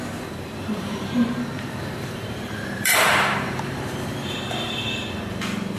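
A dish clattering once, sharply, about three seconds in, with a short ringing tail.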